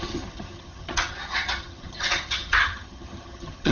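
Handling noise from plugging in a power adapter: a scatter of light clicks and scrapes as the cable is drawn along and the plug is worked into the wall outlet, with a sharper knock near the end.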